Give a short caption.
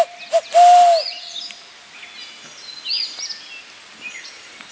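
Barred owl hoot imitated by blowing into cupped hands.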